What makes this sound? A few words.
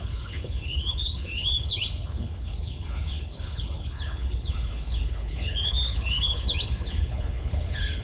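bird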